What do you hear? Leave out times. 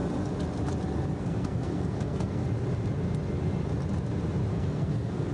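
Embraer E190's twin GE CF34 turbofan engines heard from the cabin over the wing: a steady hum.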